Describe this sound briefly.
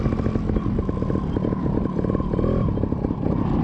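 Trials motorcycle engine running at low speed over rough dirt, the revs rising and falling several times as the throttle is blipped.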